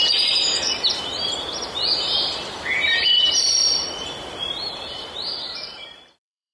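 Birds chirping and twittering in short calls over a faint hiss of outdoor ambience, fading out about six seconds in.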